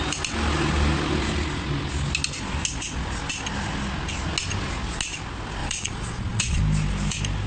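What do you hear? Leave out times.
Small metal diesel injection pump part clicking and clinking against the steel anvil of a bench vise.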